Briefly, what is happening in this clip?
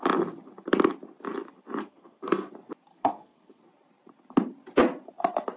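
Big bites into a lump of white chalk and crunchy chewing.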